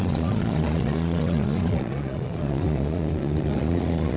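Motorcycle engines rumbling low, a bit louder for the first two seconds and then easing off, with crowd chatter behind.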